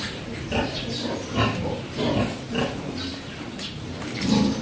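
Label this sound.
pig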